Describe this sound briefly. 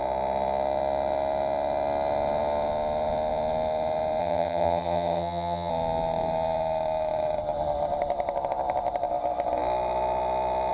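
Two-stroke motorized-bicycle kit engine, with an AF80 crank and a 49 mm cylinder, running hard under way.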